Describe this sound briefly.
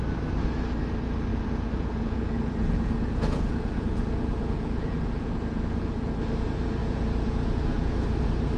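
Dennis Trident 2/Plaxton President double-decker bus under way, heard from the upper deck: a steady diesel engine and road noise.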